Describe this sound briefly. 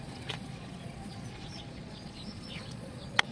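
Snake skin being peeled off the body by hand, with soft sticky crackles and scattered sharp clicks.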